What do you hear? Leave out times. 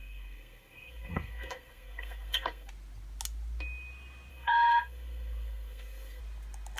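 Three short DTMF dual-tone beeps, the keypad command that sets a SvxLink radio node connecting to an EchoLink station.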